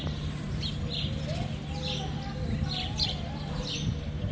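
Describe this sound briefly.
Low, steady drone of a MAN diesel railcar's engine, fading as the train pulls away from the station. Small birds chirp over it again and again.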